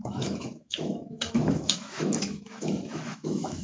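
Chewing and lip-smacking of a person eating rice and curry with her hand: an irregular string of short smacks and clicks.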